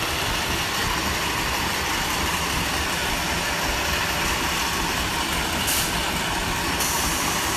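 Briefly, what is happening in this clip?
Corrugated board production line and stacker conveyor running: a loud, steady machine drone with a low hum.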